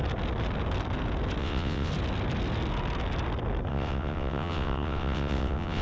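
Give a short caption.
Polaris RZR 1000 side-by-side driving hard over a dirt track: steady engine and drivetrain noise heavily mixed with wind buffeting the open-cab microphone.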